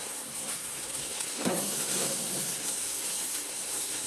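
Goat meat sizzling on a grill grate over hot coals: a steady hiss with fine crackling.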